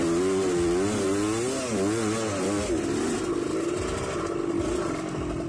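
Underbone motorcycle engine revving up and down in quick blips, then running at a steadier, slightly falling speed in the last few seconds.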